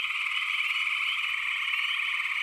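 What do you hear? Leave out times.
A dense chorus of many frogs calling at once, steady and unbroken, in a higher and a lower band of calls.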